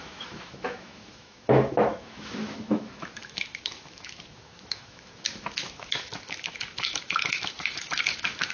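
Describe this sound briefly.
Whisk beating eggs in a ceramic bowl: two spells of fast, rapid clicking strokes against the bowl.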